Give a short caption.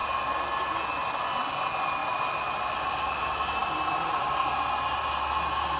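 Rapido HO-scale Alco PA diesel model locomotives running steadily with their passenger train, a continuous mechanical drone with a steady hum that does not change pitch.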